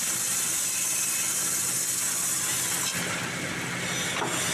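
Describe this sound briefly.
Sawmill band saw cutting a maçaranduba hardwood log lengthwise: a steady machine hum under a loud high hiss of the blade in the wood.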